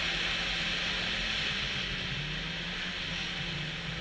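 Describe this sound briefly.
Snowmobile engine running while riding.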